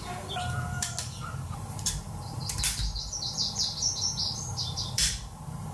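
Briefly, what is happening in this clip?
Clicks and knocks of a small machined metal clamping jig being handled and adjusted on a wooden table.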